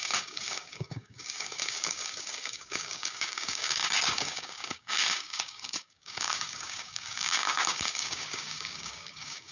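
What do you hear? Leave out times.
Plastic bubble wrap crinkling and tearing as it is slit with a knife and pulled open by hand, a dense run of crackles and rips with several louder tears.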